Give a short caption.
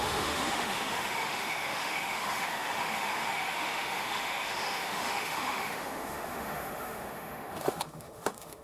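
Two trains passing at speed, one after the other.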